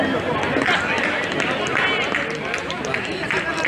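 Players and onlookers chattering and calling out, several voices overlapping, with a loud call right at the start and another about two seconds in.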